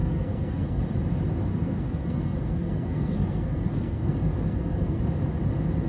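Airliner cabin noise: a steady low rumble of the jet's engines and airflow, heard from inside the cabin as the plane rolls along the ground.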